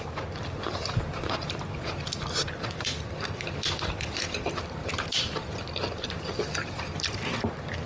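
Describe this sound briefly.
Close-miked eating of tiger prawns in garlic-butter sauce: irregular biting and chewing with wet smacks and sharp clicks as the prawn heads and shells are bitten and pulled apart.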